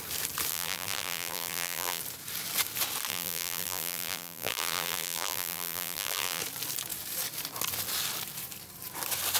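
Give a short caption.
A water-soaked block of grainy red dirt crunching and crumbling as hands squeeze and break it apart in muddy water: a dense, irregular crackle with a few louder cracks.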